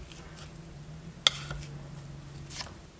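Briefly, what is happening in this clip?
Kitchen handling noises while measuring cookie ingredients: a knife scraping and tapping against a plastic measuring cup, paper rustling, and utensils knocking in a stainless steel mixing bowl.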